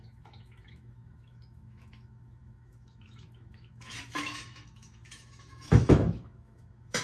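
A shaken cocktail is double-strained from a glass-and-steel shaker through a fine-mesh strainer into a stemmed glass: a faint trickle of liquid, then a clatter of metal and glass as the shaker and strainer are handled. Near the end comes a single loud, deep knock as the gear is set down on the wooden bar.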